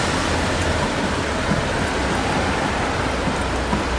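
Steady rain falling on city pavement, an even hiss with a low rumble underneath.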